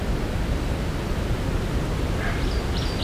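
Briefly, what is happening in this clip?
Songbirds calling in woodland: a few short, high whistled notes with an upturned end and scattered sharp chips.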